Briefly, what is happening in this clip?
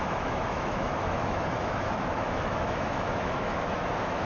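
Steady road noise of a car cruising on a freeway, heard inside the cabin: tyre and engine noise.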